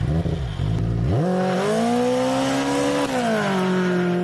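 Benelli 600i motorcycle's inline-four engine revving hard while the rear tyre spins in loose dirt. The revs jump about a second in, climb and hold, then fall away near the end.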